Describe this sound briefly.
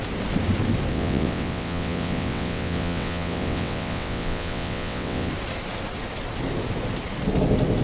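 Steady rain falling on a wet surface, a continuous hiss.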